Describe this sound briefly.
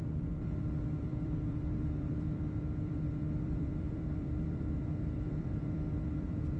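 Steady engine noise of a twin-engine jet airliner during its climb after takeoff, heard from inside the cabin: a low, even drone with a few steady hum tones over it.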